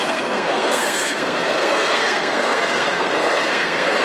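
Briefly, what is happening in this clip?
Freight cars of a long Florida East Coast Railway train rolling past, their steel wheels clacking over the rail joints in a steady repeating rhythm under a continuous rumble, with a high wheel squeal over it.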